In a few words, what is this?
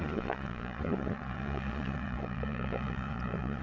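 truck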